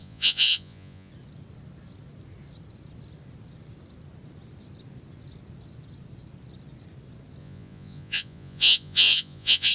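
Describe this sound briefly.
Black francolin calling from its cage.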